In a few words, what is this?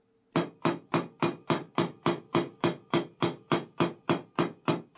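hammer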